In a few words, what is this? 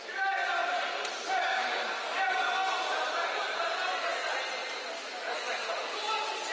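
shouting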